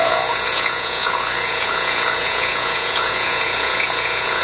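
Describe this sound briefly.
High-voltage discharge rig running a glow discharge in an evacuated glass tube: a steady high buzz and whine.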